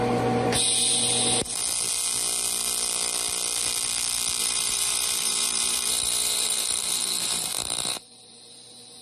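AC TIG welding arc from a Miller Dynasty 280DX on aluminum plate, at about 90 amps, balling the end of an eighth-inch tungsten. It starts with a brief hiss about half a second in, then a steady buzz. It cuts off sharply about a second and a half before the end.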